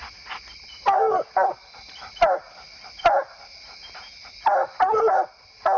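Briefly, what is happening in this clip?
Two coonhounds barking treed at the foot of a tree.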